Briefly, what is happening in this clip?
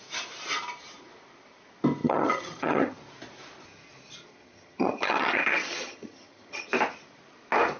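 Cut red cedar boards knocking and clattering against each other and the wooden workbench as they are picked up and set down.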